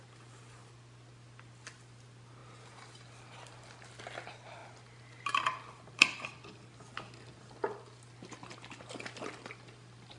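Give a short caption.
Liquid sloshing and splashing in a container as it is handled and shaken, with a few knocks.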